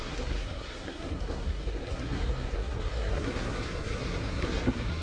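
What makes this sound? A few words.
wind noise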